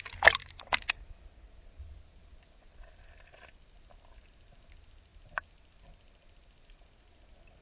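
Water splashing and gurgling as a camera dips under the surface of a pool about half a second in, followed by muffled underwater sound with a few faint clicks.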